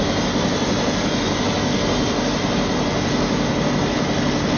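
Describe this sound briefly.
High-pressure washer running: a steady pump drone under the hiss of the water jet spraying onto a scooter's bodywork and the wet floor.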